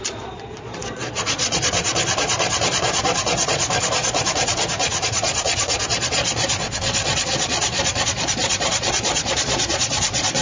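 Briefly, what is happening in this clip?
120-grit sandpaper scraping back and forth over hardened body filler on a car panel, in fast, even strokes, with a few short pauses.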